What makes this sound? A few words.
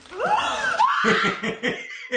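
laughter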